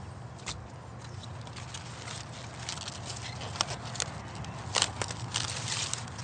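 Crisp romaine lettuce leaves snapping and rustling as they are broken off the plant by hand: a run of sharp cracks that comes thickest between about three and six seconds in, loudest about five seconds in.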